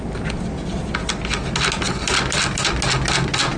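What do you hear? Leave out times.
Metal parts of a 12-gauge shotgun clicking and rattling as they are handled and fitted back together.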